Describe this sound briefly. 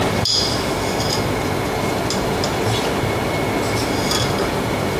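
Glass clamp-lid jar and metal tongs clinking and clicking against each other.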